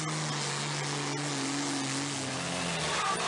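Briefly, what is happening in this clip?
Diesel engines of modified pulling tractors running at full throttle under heavy load while dragging a weight-transfer sled.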